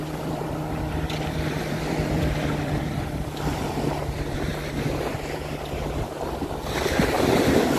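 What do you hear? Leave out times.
Small ocean waves washing up and drawing back on a sandy beach, with wind on the microphone.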